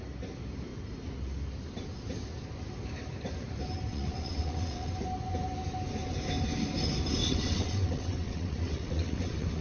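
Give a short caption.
Container freight train's wagons running past on the rails.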